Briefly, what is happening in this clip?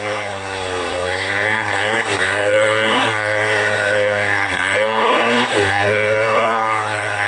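Two-stroke chainsaw running hard while cutting into a big trunk.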